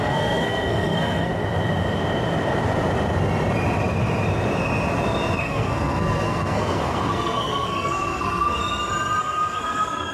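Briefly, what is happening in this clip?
Metrorail rapid-transit train running on its rails.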